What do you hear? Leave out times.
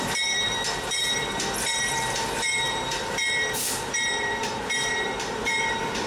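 Pacific National NR class diesel-electric locomotive and The Overland's passenger carriages running: a steady engine sound with a steady high whine throughout, and a regular light clicking.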